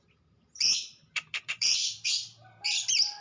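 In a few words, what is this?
lovebird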